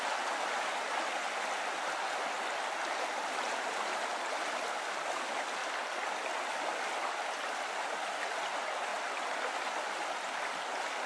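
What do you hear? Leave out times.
Steady rush of a mountain stream, even and unchanging.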